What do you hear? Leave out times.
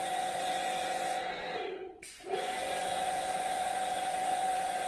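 Travino portable pressure washer running: a steady motor and pump whine over the hiss of the water spray.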